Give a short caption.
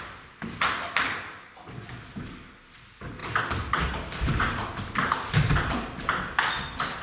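Table tennis rally.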